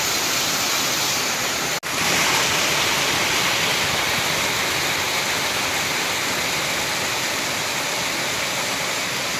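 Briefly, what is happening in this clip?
Water of a small waterfall cascading over rock ledges: a steady, even rushing.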